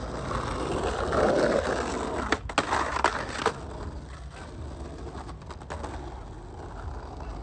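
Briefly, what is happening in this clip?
Skateboard wheels rolling over rough asphalt, a steady rumble.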